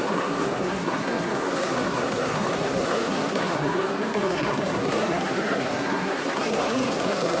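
Go-kart engine running hard, heard from on board the moving kart: a loud, steady engine noise with no let-up.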